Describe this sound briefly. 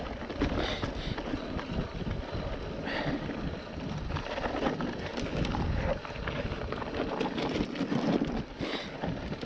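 Mountain bike descending a dry, loose, stony trail: tyres crunching over gravel and rocks.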